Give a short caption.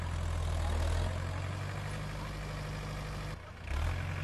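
Farm tractor's diesel engine running steadily at low revs.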